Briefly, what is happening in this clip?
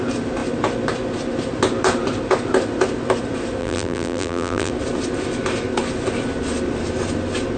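Shaving brush working shaving-soap lather over a shaved scalp: faint, soft brushing with scattered small sharp clicks.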